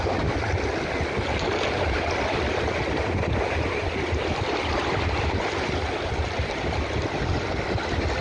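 Small sea waves lapping and washing over the shallows at the shore, an even, steady wash of water.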